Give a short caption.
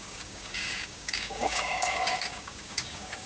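Light clicks and rustles of wires and a small plastic wire connector being worked onto a CRT monitor's circuit board.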